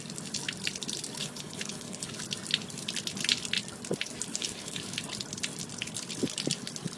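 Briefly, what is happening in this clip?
A steady stream of water pours from a boat hull's open transom drain and splatters on concrete pavement. It is water that has collected inside the hull of a Mako Pro Skiff, which the owner takes for a fault needing repair.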